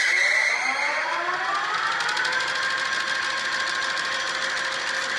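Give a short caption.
Kuraki KHB-30 engine lathe starting up.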